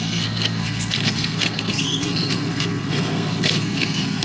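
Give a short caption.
Hands and a digging knife scraping and poking in wet, claggy soil and grass roots, giving scattered small clicks and rustles.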